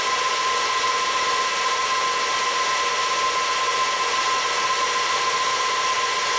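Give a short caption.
Milling machine spindle running an end mill through a slot cut in a metal block: a steady machining whine of several fixed tones over a hiss.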